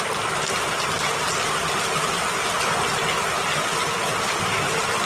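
Heavy rain falling steadily, with a few faint clicks scattered through it.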